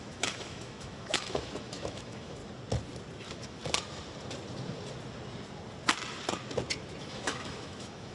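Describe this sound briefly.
Badminton rackets striking a shuttlecock back and forth in a fast rally.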